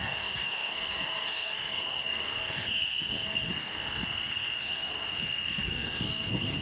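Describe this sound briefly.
Aircraft turbine engine running steadily: a strong, high-pitched whine over a rushing hiss, holding the same pitch and level.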